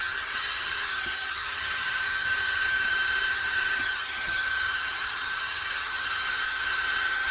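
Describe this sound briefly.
Remington D3010 hair dryer running steadily on its cool setting, a rush of air with a steady high whine, blowing wet acrylic paint across a canvas.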